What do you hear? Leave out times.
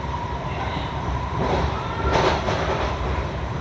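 Washington Metro train running, heard from inside the passenger car: a steady low rumble of wheels on track under a steady motor whine.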